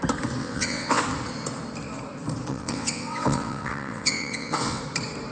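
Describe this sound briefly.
Badminton rally: sharp racket strikes on the shuttlecock, mixed with shoe squeaks and footfalls on the court floor, at an irregular pace.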